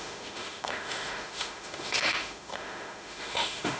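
Engine oil dipstick being pushed back into its tube: a few faint scrapes and light clicks, the clearest about one and a half seconds in.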